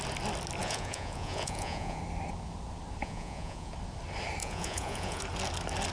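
Baitcasting reel cranked by hand while playing a hooked fish, with scattered faint clicks over a steady low hum.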